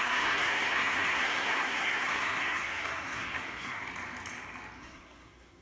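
Crowd applause, a dense even clapping that fades out over the last few seconds.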